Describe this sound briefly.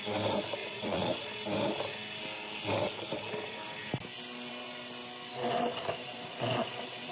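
Hollow-chisel mortiser running steadily while its square chisel is plunged again and again into a wooden rail, boring out square mortises.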